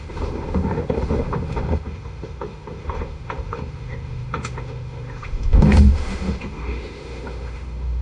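Engine oil trickling and dripping from the just-removed oil filter into the drain pan, with faint handling clicks. One brief, louder bump about five and a half seconds in.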